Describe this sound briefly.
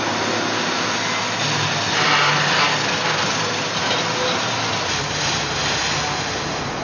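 Town-street ambience: road traffic running and people talking in the background.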